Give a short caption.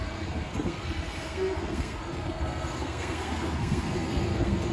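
Covered hopper cars of a freight grain train rolling past close by: a steady rumble of steel wheels on rail, with occasional knocks and a faint wheel squeal that comes and goes.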